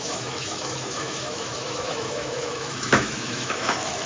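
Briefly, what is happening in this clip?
Kitchen tap running steadily into the sink during dishwashing.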